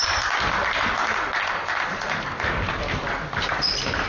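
Table tennis ball clicking off the table and bats, with short high pings near the start and again near the end as a rally gets going, over steady sports-hall background noise.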